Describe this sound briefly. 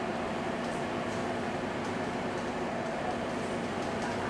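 Scania K230UB bus with its Scania DC9 diesel engine running while the bus is under way, heard from inside the passenger cabin. It is an even drone with several held tones.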